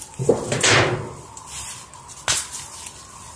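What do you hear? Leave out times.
Irregular knocks, scrapes and rustling bursts as the metal roof sheets and cover of a beehive are handled and moved.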